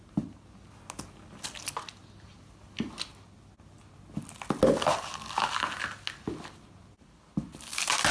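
A shoe stamping on and crushing vegetables such as a tomato and a red bell pepper on a tile floor: scattered small snaps, then a burst of crunching and cracking about four and a half seconds in, and the loudest, longest crackling crush near the end.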